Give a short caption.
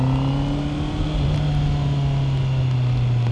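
Honda CB650R's inline-four engine on the move.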